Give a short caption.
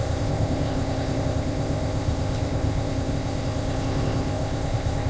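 Electric potter's wheel motor running with a steady hum, unchanging in pitch.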